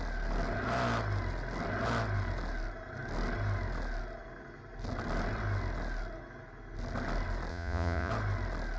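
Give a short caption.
Kart-cross buggy engines of the 602 cc class idling on the starting grid, with repeated short throttle blips.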